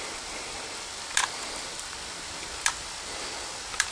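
Three sharp, short clicks, about a second and a half apart, over quiet background.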